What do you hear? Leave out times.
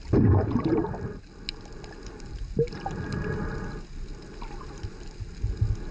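Underwater sound picked up by a camera held beneath the surface.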